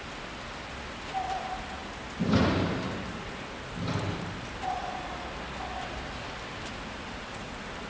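City street ambience: a steady hiss of traffic, with a heavy thud and rumble about two and a half seconds in, a smaller thump a second and a half later, and a few short tones like distant horns.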